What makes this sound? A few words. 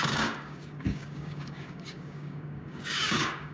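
drawer slide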